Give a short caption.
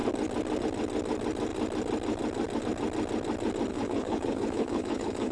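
Sailboat's engine running steadily, with a fast, even beat.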